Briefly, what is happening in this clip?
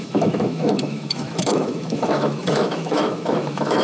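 Metal hand tools, pliers and wrenches, clicking and clanking irregularly against the metal pipe fittings of a solar hot water panel.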